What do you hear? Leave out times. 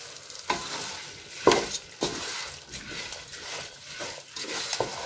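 Wooden spatula stirring and turning raw basmati rice through a spiced bean mixture in a pot, sautéing it: irregular scrapes and clicks of the spatula against the pan over a faint sizzle.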